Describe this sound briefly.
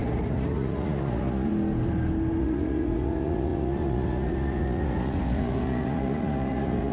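Outlaw late model's crate V8, heard from inside the car.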